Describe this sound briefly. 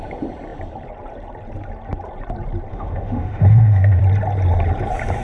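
Scuba diver breathing through a regulator underwater.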